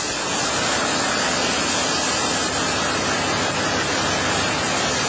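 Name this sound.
car wash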